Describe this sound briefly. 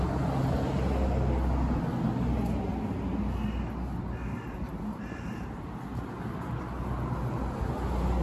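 Road traffic on a city street, cars passing with swells of engine and tyre noise.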